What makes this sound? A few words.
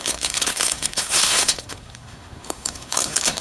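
plastic bag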